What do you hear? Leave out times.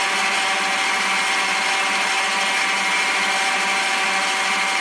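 Electric stand mixer running, its beater working dough in a stainless steel bowl.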